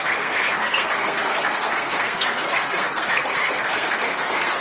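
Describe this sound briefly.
Audience applauding.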